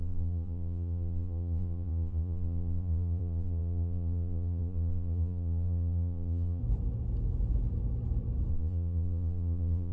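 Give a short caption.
Car driving along a snow-covered street.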